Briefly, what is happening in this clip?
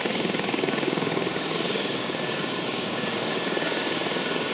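Air ambulance helicopter running on the ground after landing: a steady rotor and engine noise with a faint high whine.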